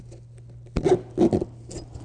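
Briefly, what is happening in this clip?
Zipper along the seam of a BedRug molded carpet truck bed liner being pulled in several short rasping runs.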